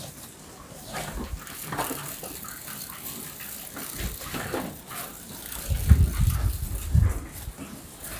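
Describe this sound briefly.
Beef cattle eating hay at a feed trough: rustling hay and chewing, with several louder low bursts of breath.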